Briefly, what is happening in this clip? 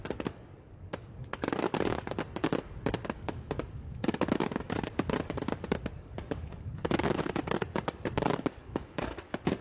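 Daytime aerial fireworks.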